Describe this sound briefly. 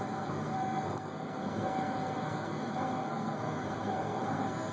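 A pickup truck's engine idling steadily, with a steady high tone over it.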